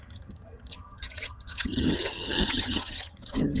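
Small cardboard gift box being handled and pried at with a pen: scattered taps, scrapes and crinkles.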